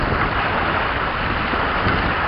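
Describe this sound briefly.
Steady rush of choppy river waves washing over a rocky shoreline, with wind on the microphone.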